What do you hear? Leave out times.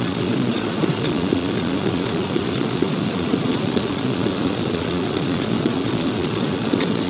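A needle pricking through plastic wrap stretched over a Bluetooth speaker's perforated grille.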